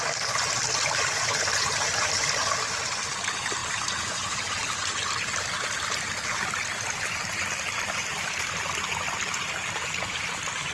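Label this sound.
running water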